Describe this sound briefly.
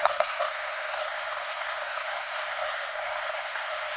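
Shallow trout stream running with a steady rushing hiss, with a few soft clicks and rustles close by.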